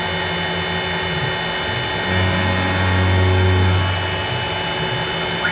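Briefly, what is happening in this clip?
Grizzly G0704 CNC benchtop mill running a drilling cycle: the spindle turns steadily with a drill in an aluminium block while coolant sprays.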